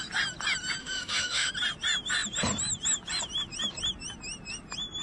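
A rapid series of high, wavering chirps, about five a second, that slows and runs into a longer warbling whistle near the end, with a single knock about two and a half seconds in.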